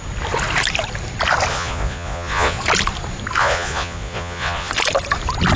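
Kayak paddle strokes: the blades dip and splash in the lake water about once a second. A low rumble comes in near the end.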